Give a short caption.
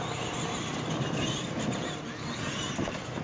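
Two radio-controlled monster trucks racing over a dirt track: their motors run and their tyres work the dirt, with a few short knocks as they hit the wooden jump ramps.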